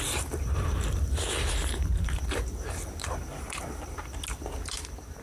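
Close-miked wet chewing and biting of mutton curry and rice eaten by hand. It opens with two longer bursts of mouth noise, followed by many short, sharp, wet clicks.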